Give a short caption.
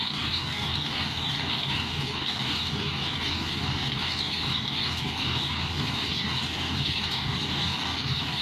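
Farm tractor's diesel engine running steadily while it pulls a small square hay baler through windrowed hay, the baler's machinery working along with it.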